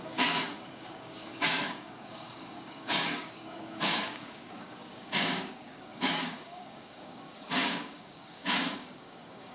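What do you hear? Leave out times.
Steam locomotive pulling away at low speed.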